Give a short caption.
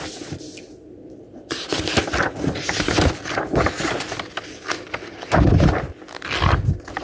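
Pages of a paperback book riffled quickly by hand, in about three bursts of fluttering, rustling paper with sharp knocks and clicks in between.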